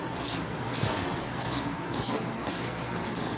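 Hands mixing dry flour in a steel bowl: a soft rubbing with faint, scattered clicks and clinks of bangles and rings.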